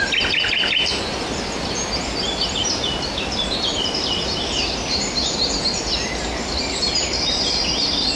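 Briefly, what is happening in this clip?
Common nightingale singing.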